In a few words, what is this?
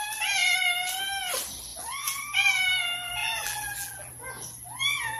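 cat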